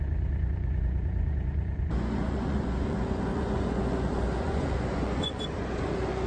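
A low, steady machinery rumble from combine harvesting, then, about two seconds in, a John Deere tractor's engine running steadily as it pulls a Fendt Rotana round baler picking up straw.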